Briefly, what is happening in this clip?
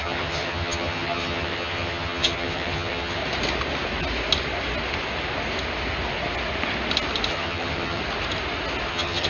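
Scattered light clicks and ticks, about ten at irregular intervals, from insulated wires and crimp terminals being handled and fitted against a cut-off saw's motor housing, over a faint steady hiss and low hum.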